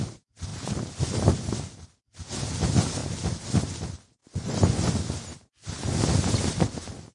some cloth passes
Half a minute of short to medium cloth passes to use at a low volume on movement of clothing or bedsheets.
clothing, sleeve, cloth, duvet, textile, movement, sheet, fabric, clothes, material